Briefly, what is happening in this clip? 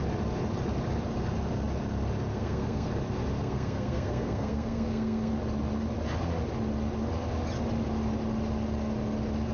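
Ford Fiesta rallycross car's engine on a warm-up run, mostly held at steady revs.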